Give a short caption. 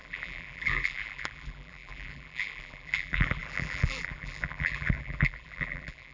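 Ski boots clomping on a metal grating walkway, with carried skis and poles knocking.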